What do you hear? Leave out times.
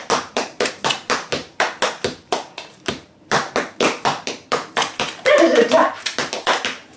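Metal taps on tap shoes striking a tiled floor in a fast, continuous run of sharp clicks as a tap routine is danced.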